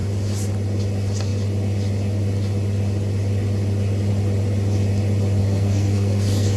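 Steady low electrical hum, with a few faint soft rustles as a knitted spacer fabric is pressed by hand.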